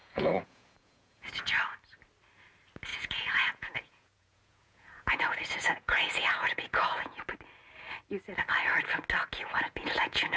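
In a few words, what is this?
telephone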